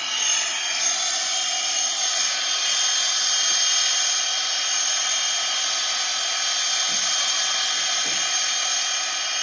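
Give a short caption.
Standing steam locomotive, the 1910 2-6-0 Mogul Canadian National 89, giving off a steady hiss with a high, even whine.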